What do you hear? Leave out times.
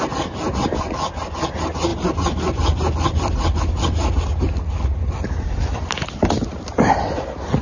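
Hand saw with fast, even back-and-forth strokes cutting through a dead conifer log, with a few louder knocks along the way.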